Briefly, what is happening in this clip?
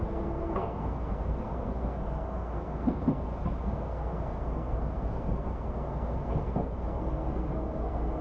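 Odakyu 1000 series electric train running, heard aboard motor car DeHa 1311: a steady rumble of wheels on rail under the hum of its inverter-driven traction motors. The motor hum comes and goes, and when it returns it sinks slowly in pitch. A few brief knocks pass under the wheels.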